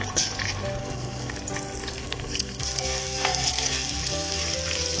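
Washed basmati rice frying in hot oil in a pressure cooker, sizzling as a spoon stirs it, with short scrapes of the spoon against the pot. The sizzle grows a little louder about halfway through.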